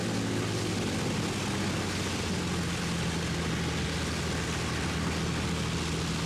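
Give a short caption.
Avro Lancaster's Rolls-Royce Merlin V-12 engines running loud and steady on a ground test run, propellers turning.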